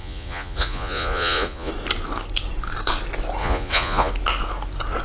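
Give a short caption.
Close-up chewing of a mouthful of rice and beef curry eaten by hand.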